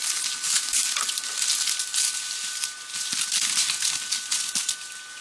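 Two sharp snaps about a second in, then scattered crackling and rustling of twigs and dry leaves.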